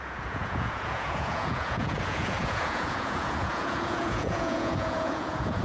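Wind buffeting the microphone over the steady roar of road traffic passing close by, swelling about one and a half seconds in. A faint steady whine joins about halfway through.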